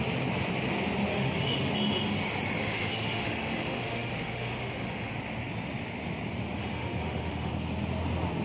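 Steady city road-traffic noise, cars running past on a busy avenue, with a low rumble under it. A few brief high tones show up about one and a half seconds in.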